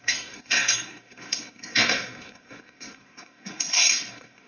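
Iron clinks and knocks of a cast-iron pot's wire bail handle against the iron S-hooks and crane as the pot is hung over the hearth fire: a handful of separate metallic clinks, the loudest about four seconds in.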